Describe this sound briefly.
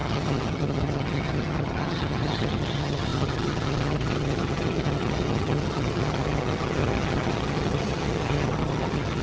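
Gasoline rental kart's engine running at speed, its pitch rising and falling as the kart goes through the corners, with wind noise on the onboard microphone.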